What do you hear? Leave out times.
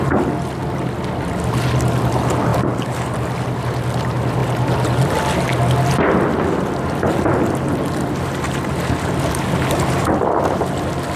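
Aerial fireworks shells bursting across the water, about eight sharp bangs at irregular intervals, over a steady low hum.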